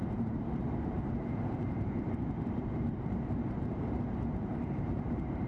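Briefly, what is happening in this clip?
Steady interior running noise of an E7 series Shinkansen car at high speed: a loud, even rumble with a faint, steady high tone above it.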